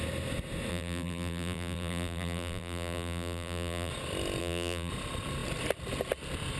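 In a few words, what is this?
scooter engine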